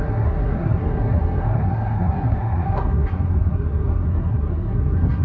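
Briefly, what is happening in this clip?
Goodway GS-280 LMY CNC lathe running.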